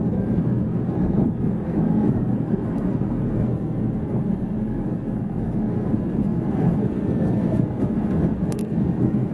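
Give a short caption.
Steady car interior noise while driving slowly: the engine running and the tyres rolling over a paver-stone street, heard from inside the cabin.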